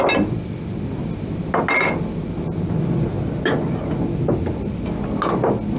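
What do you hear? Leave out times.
Irregular light clinks and knocks of small hard objects, a dozen or more scattered through, some ringing briefly.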